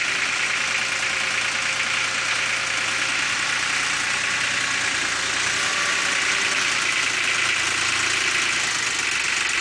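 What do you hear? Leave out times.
Lenar FS 254 II compact tractor's diesel engine running steadily.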